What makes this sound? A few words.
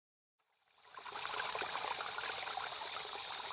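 water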